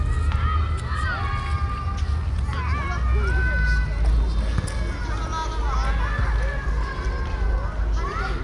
cologne, mainzer str, school backyard
kids play, steps, voices and balls
soundmap nrw: social ambiences/ listen to the people in & outdoor topographic field recordings
mainzer strasse, 2 August 2009